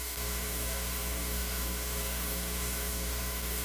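Electrical hum with a stack of steady tones over static hiss on an open audio line, with no one speaking. A click about a third of a second in, after which the hum gets louder.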